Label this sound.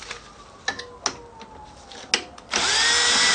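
cordless drill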